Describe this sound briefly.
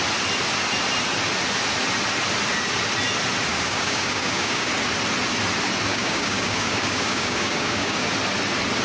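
Oil pipe inner-wall sand blasting machine running: a loud, steady rushing hiss that does not change.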